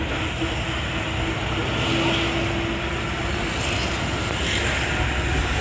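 Steady engine and road noise inside a moving non-AC sleeper bus, heard from within a berth.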